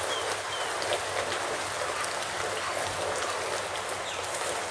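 Thick coconut-milk peanut sauce boiling hard in a wok, a steady bubbling with many small pops and spits, stirred with a wooden spatula. It is boiling vigorously enough to spit.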